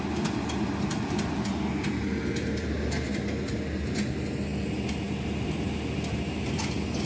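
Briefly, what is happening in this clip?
Horizontal directional drilling rig running steadily as it pushes drill pipe, with irregular sharp clicks over the engine.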